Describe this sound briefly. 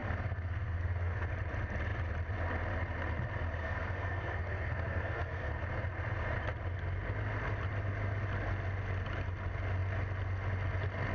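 Motorcycle engine running steadily at cruising speed, heard from a camera on the moving bike, with steady wind rush over it.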